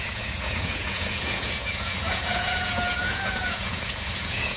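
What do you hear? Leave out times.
Water pouring steadily from a fountain spillway into a duck pond.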